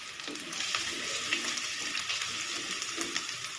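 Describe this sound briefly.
Chopped ginger sizzling in hot oil in a metal kadhai, the sizzle easing off gradually.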